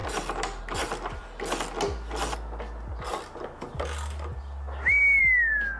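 A hand screwdriver turning screws into a metal miter saw fence, making short rasping strokes about three a second. About four and a half seconds in, a man whistles one note that rises briefly, then slides down: a whistle of approval.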